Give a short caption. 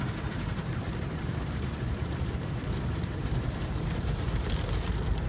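Automatic car wash heard from inside the car: a steady rush of water spray on the body and windows over a low machinery rumble.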